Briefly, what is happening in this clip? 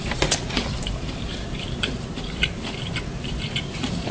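Close-up eating sounds: a person biting into and chewing a sauce-coated chicken wing drumette, with many small scattered mouth clicks.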